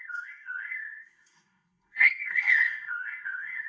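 Amazon parrot whistling a tune in two phrases of several swooping up-and-down notes, with a short pause between them.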